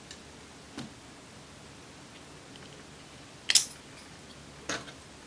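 Sharp plastic clicks from a small eyeshadow compact being handled and snapped open, the loudest about three and a half seconds in and a second one about a second later, after a softer tap about a second in.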